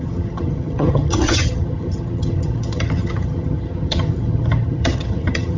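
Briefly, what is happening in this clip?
Metal kitchen utensil and a plastic seasoning shaker clattering against a plate and the counter while chicken breasts are handled.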